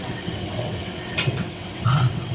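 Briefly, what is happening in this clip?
Small bowls clinking and knocking against a stainless steel mixing bowl as ingredients are tipped in.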